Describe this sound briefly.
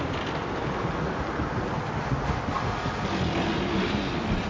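Road traffic: cars and trucks passing.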